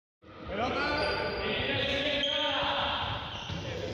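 Small rubber balls bouncing and thudding on a sports hall floor, starting about half a second in, with the hall's echo around them. Several young people's voices call out at the same time.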